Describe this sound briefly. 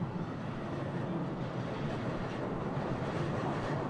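JR East E233 series electric commuter train passing close by: a loud, steady rumble of steel wheels on the rails.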